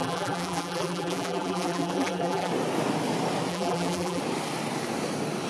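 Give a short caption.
Steady rushing ambient noise with no clear single source.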